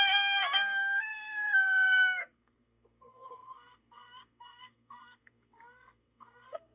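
Rooster crowing once: one loud, drawn-out call of about two and a half seconds. It is followed by a chicken's softer clucking, a string of short repeated notes.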